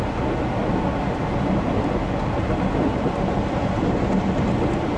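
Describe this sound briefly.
JR Central Series 383 tilting electric multiple unit running at speed, heard from inside the leading car: a steady low rumble of wheels on rail.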